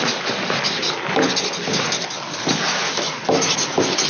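Pencils scratching on paper as several people write, with a few faint taps.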